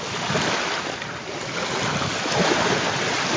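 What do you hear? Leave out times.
Small Gulf of Mexico waves breaking and washing up the sand.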